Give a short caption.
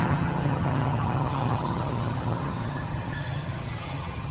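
Road traffic.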